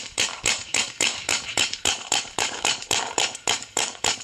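Dye DAM paintball marker firing on semi-automatic: a steady, even string of sharp shots at about three to four a second, each one a separate trigger pull.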